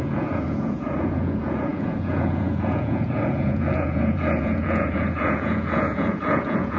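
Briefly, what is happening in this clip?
G-scale model steam locomotive chuffing in a steady rhythm over a low hum, growing louder as it draws near and passes.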